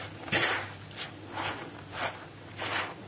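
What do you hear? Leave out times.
A hand squeezing and pressing a crumbly mix of flour, semolina, sugar and ghee against a plastic bowl.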